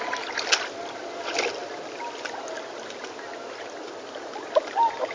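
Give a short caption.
Mute swan giving scattered short calls, with a few sharper, louder sounds standing out, over a steady background hiss.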